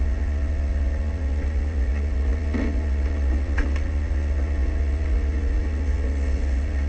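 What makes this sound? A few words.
mains hum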